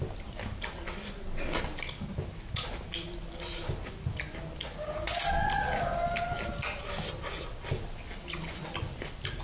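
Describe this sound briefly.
Close-miked chewing and wet mouth sounds of someone eating spicy chicken wings, with scattered irregular smacks and clicks.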